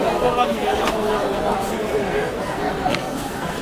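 A crowd of many people talking at once, a dense babble of overlapping voices with no single speaker standing out.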